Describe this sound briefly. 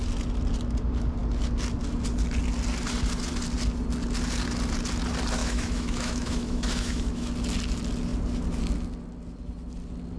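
Paper wrapping and thin plastic food-service gloves crinkling and rustling as a filled wrap is rolled up and wrapped by hand.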